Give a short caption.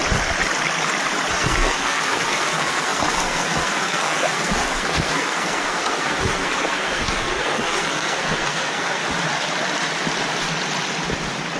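Running water, a steady rushing like a stream.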